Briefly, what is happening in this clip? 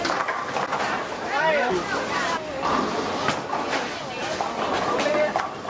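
Voices shouting and exclaiming in a bowling alley over a steady din of bowling balls rolling down the lanes and pins clattering.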